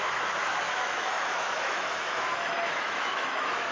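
Street traffic: a car and a motor scooter moving slowly through an intersection, a steady noisy din with no single event standing out.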